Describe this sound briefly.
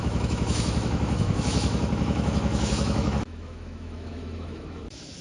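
An engine running loudly with a fast, even pulse.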